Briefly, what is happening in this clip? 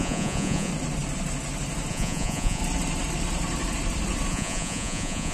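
Steady engine noise of slow-moving traffic, with vehicles idling and creeping along at low speed.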